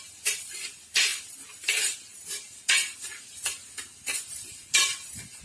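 A metal ladle scraping and knocking against a large pan as split mung dal is stirred while dry-roasting, with the grains rustling. The strokes come at an uneven pace, about one every half second to a second.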